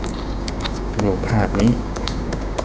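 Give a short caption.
Typing on a computer keyboard: a run of irregularly spaced keystroke clicks.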